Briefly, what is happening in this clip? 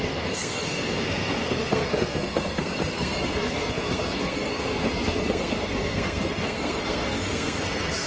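JR Freight container train's flat wagons rolling past: a steady rumble of wheels on the rails.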